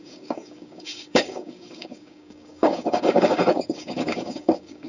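Wooden rolling pin rolling over a floured stack of thin dough sheets on a silicone mat: soft rubbing and scraping, with a couple of sharp knocks in the first second and a half and a longer stretch of rolling about three seconds in.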